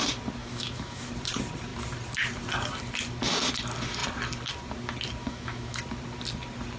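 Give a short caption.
A person chewing soft seafood-boil food close to the microphone.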